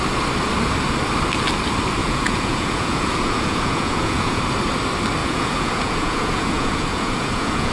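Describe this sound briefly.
Backpacking canister gas stove burning with a steady rushing roar under a small pot of water coming to the boil, mixed with wind rumbling on the microphone.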